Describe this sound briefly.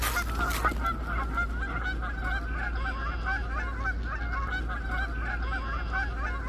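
A large flock of Canada geese honking continuously, many calls overlapping, as the spooked birds take flight.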